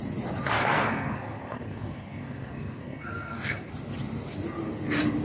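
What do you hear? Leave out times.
Crickets chirring in a steady, high-pitched drone. A few faint clicks and knocks come through.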